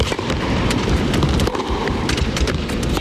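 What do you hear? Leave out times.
A tennis rally in an indoor arena: sharp racket strikes on the ball and the players' footwork, over a steady hum of crowd noise.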